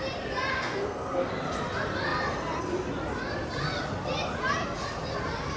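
Children's voices calling out and chattering at play, high-pitched and frequent, over a steady background of crowd chatter.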